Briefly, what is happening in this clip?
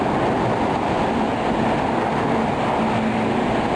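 Osaka Municipal Subway train pulling into an underground station, with a loud steady rumble of wheels on rail. A whine falls in pitch as the train slows.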